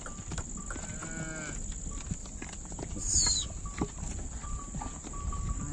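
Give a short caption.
Kankrej cattle lowing.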